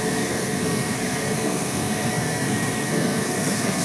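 Steady rush of compressed air blowing through a venturi aspirator, the air from a shop compressor at about 30 PSI, with a faint high whine riding on it.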